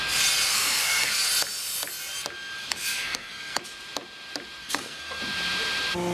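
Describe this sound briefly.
Electric site table saw running with a steady whine.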